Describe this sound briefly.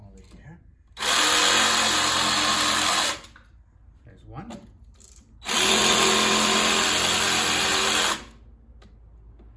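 Jigsaw cutting a wooden board in five runs.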